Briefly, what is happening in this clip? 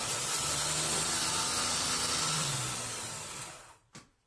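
Monsieur Cuisine Connect kitchen machine on its turbo pulse, chopping a shallot.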